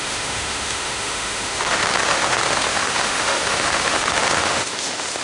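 Steady rain falling on rows of earthenware crocks, growing louder about one and a half seconds in. Near the end it gives way to a quieter patter with separate drops falling from a tiled roof edge.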